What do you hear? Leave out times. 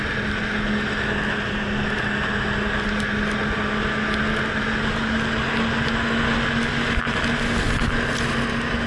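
Yamaha snowmobile engine running at a steady cruise under the rider, with a constant drone and the rush of the track and wind over the machine.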